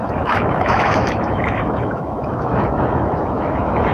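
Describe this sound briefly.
Sea water sloshing and lapping against a small boat's hull.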